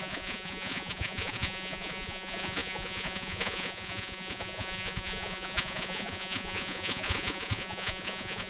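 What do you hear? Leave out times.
Heavy rain mixed with small hail pelting down: a steady dense hiss thick with tiny impact ticks.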